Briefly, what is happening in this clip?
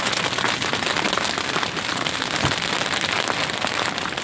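A steady hiss full of small crackles and splashes, from choppy water and wind around the deck of a sailing yacht.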